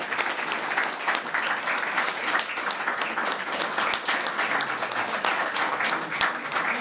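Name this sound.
applause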